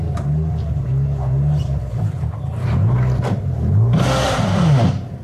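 Mitsubishi car engine running on condensed milk instead of motor oil, its revs held up and rising and falling several times to keep it from stalling, as it only reluctantly holds idle. A brief hiss comes about three and a half seconds in.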